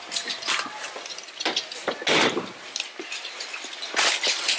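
Scattered clicks and rustling handling noises, with one sharp, loud thump a little under halfway through.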